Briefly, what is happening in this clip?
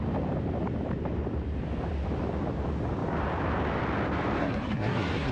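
Wind buffeting the microphone of a camera mounted outside a moving car, over a steady low road rumble.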